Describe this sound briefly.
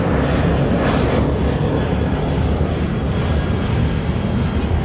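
Iberia Airbus A330-200 airliner climbing out after takeoff.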